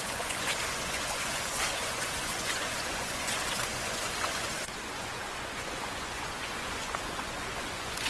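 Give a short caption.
River water running and rippling over a shallow gravel riffle: a steady hiss with small splashes and ticks.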